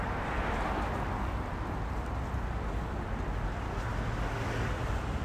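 Steady city street noise: traffic passing with a constant low rumble.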